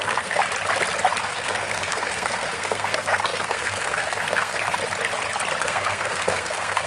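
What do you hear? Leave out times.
Steady running water, like a trickling stream.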